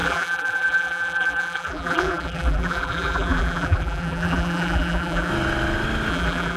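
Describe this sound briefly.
Supercharged V8 with open chrome exhaust headers driving a boat at speed, a loud steady engine note whose revs waver a few times.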